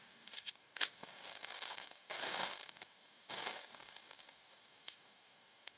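A homemade super match, three matches taped together with dryer lint and Vaseline, struck on a matchbox: a sharp strike about a second in, then the match heads flare with a loud fizzing hiss, a second shorter flare a second later, settling to a quieter burning hiss with a couple of small pops.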